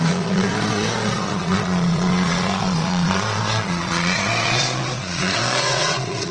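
Lifted mud truck's engine at full throttle, its pitch holding high and steady, then dropping and surging in several quick revs over the last few seconds as the truck goes over a dirt jump.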